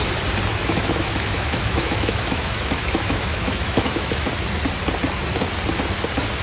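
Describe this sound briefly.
Steady rain falling on tree leaves, an even hiss.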